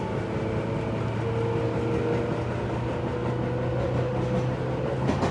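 Electric commuter train running, heard from inside the passenger car: a steady low hum with a motor whine over the noise of the wheels on the track.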